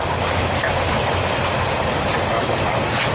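Cleaver knocking on a wooden chopping block as fried pork is chopped, a few separate sharp chops spread through, over a steady low rumble.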